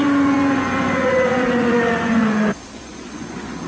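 Machinery of the Lance loader transporter whining steadily, its pitch sliding slowly down as it winds down, then cutting off suddenly about two-thirds of the way in.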